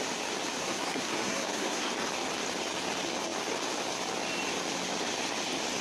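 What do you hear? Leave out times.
Heavy rain pouring steadily on a wet road: an even, dense hiss with no let-up.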